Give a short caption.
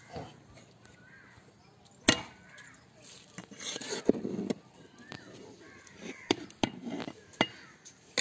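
A ladle knocking and scraping against a large aluminium pot as the cooked chicken biryani rice is turned over.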